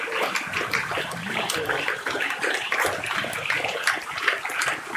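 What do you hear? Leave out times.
A large audience applauding, dense and steady.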